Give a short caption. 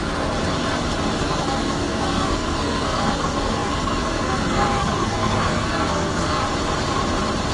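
RMT S-Smart CS 12-13 automatic column bandsaw cutting through a 4-inch round bar of 304 stainless steel with flood coolant on: a steady machine noise of the blade running through the cut, with a few faint steady tones.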